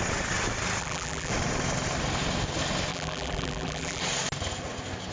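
MTK-2 motorized rail trolley (draisine) running on tram rails at about 40 km/h: a steady engine hum with rolling and wind noise. About four and a half seconds in the sound cuts suddenly to quieter, slower running with a faint steady high tone.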